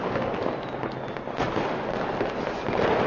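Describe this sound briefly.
Fireworks display: a continuous run of bangs and crackling bursts.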